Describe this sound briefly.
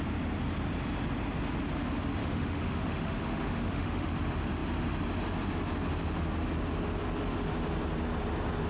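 Cruise ship ASTORIA's engines giving a steady low rumbling drone, growing gradually louder as the ship comes closer beneath.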